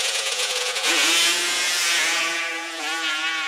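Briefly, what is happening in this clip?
Mini drag racer's engine revving hard and crackling at the starting line.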